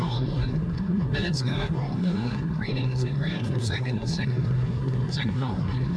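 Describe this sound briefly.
Steady low drone of engine and road noise inside the cabin of a 2017 Honda Civic EX-T with the 1.5T engine, driving at steady speed, with a man talking over it.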